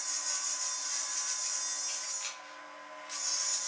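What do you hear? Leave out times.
Xiaomi Mitu baby trimmer with a ceramic blade running against beard stubble: a faint, steady buzz and hiss of the cutting.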